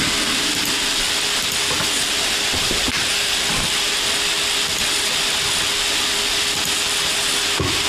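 Steady microphone hiss with a faint hum, broken by a short low thump at the start and two sharp clicks, one about three seconds in and one near the end, from a computer mouse being clicked while navigating.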